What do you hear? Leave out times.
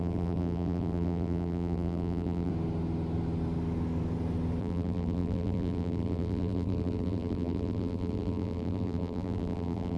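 Cabin drone of a single-engine Cessna in flight: the piston engine and propeller running at a steady cruise note.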